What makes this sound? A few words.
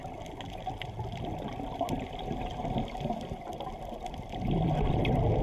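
underwater noise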